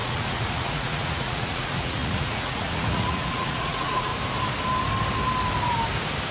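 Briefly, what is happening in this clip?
Steady rushing noise of a tall waterfall falling down a forested cliff. A faint, wavering high tone comes and goes several times over it.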